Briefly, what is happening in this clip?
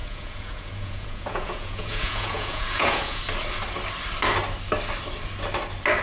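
Metal spatula stirring colocasia (taro) pieces in oil in a steel kadai, scraping and knocking against the pan many times over a steady frying sizzle.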